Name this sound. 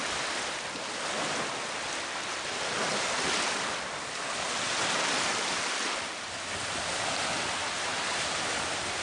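lake waves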